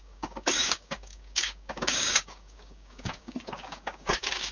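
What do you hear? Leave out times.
Irregular clicks, knocks and scrapes of hard plastic parts and hand tools as a Miele canister vacuum's casing is taken apart.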